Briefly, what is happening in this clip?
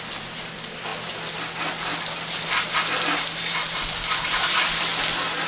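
Water from a hose spraying against a car's underbody and splashing onto the floor, rinsing off Simple Green degreaser: a steady hiss of spray.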